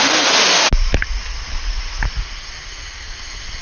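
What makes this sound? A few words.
water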